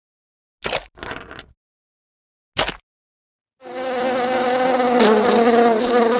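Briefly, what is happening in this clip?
A few short taps and clicks with silence between them.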